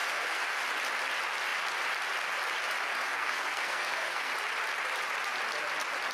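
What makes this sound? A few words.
audience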